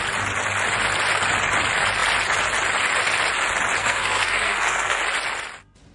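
Audience applauding, a steady wash of clapping that fades out quickly about six seconds in.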